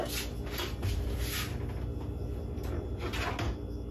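Oven door being opened and a baking dish handled. A few light knocks, then a brief rush of sound about a second in, and a sharper clunk near the end.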